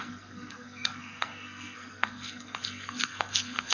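Metal spoon stirring a thick mayonnaise-and-butter sauce in a plastic bowl: faint, irregular clicks and scrapes of the spoon against the bowl, several a second.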